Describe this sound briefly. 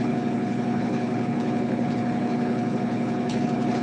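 A steady low hum runs throughout, with a few faint clicks scattered through it as the plastic electrical box and its wires are handled.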